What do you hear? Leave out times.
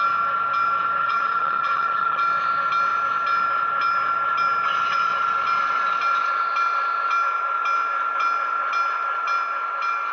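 Model Pennsylvania Railroad diesel switcher, PRR 9249, running along the layout track with a flat car in tow: a steady high-pitched hum with faint regular clicking over it.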